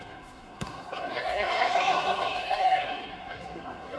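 A sharp knock about a second in, then several voices shouting over one another for about two seconds.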